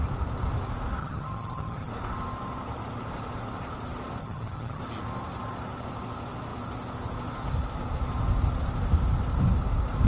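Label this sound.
vehicle engine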